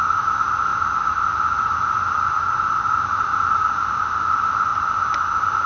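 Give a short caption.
Chorus of Brood X periodical cicadas: a steady, unbroken drone held at one pitch.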